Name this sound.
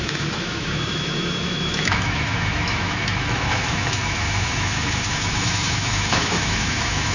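frying pan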